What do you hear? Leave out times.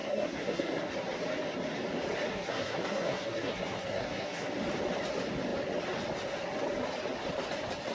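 SuperVia Série 500 electric multiple unit running at speed, heard from a window of the car: wheels rolling on the rails with scattered clicks over rail joints and a steady mid-pitched hum beneath.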